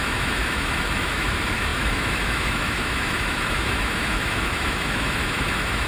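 Whitewater of a river rapid rushing steadily, an even hiss with no change.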